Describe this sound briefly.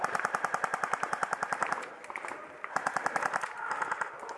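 Airsoft guns firing on full auto.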